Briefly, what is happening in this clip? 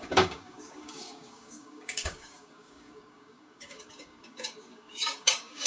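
Kitchen clatter of dishes and utensils being handled: a few light knocks and clicks.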